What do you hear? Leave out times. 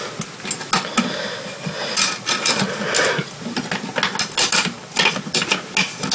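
Irregular clicks, taps and rattles of hands working wire and small metal fittings at the bottom hub of a meter socket.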